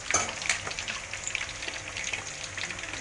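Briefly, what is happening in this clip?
Chicken pieces deep-frying in a wok of hot oil: steady sizzling and crackling of the bubbling oil.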